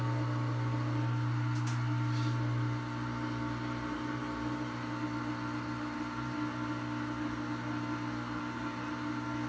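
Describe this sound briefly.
Samsung top-load washing machine running a step of its Smart Install test mode.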